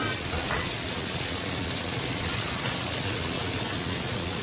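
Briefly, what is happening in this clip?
Fish frying in a little oil in a frying pan, sizzling steadily.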